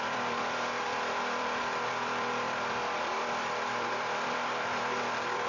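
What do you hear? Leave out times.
Motorboat engine running steadily at cruising speed, a constant drone over the rush of water and wind past the hull.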